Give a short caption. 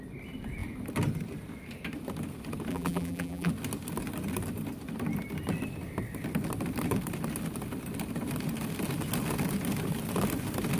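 Rain shower setting in.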